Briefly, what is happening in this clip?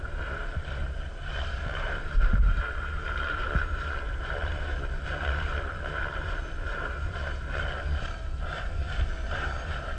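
KDS Agile 7.2 RC helicopter flying at a distance: a steady high whine from its rotor and drivetrain that swells and fades a little as it manoeuvres. Wind rumbles on the microphone throughout, with a few brief thumps from gusts.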